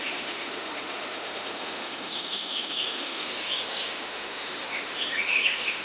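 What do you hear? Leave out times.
Birds singing.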